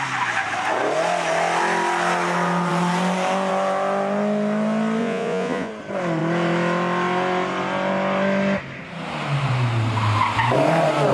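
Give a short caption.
Tuned 16-valve DOHC engine of a Volvo rally car driven hard on a tarmac stage, in several clips cut together. The engine revs climb and fall through the gears.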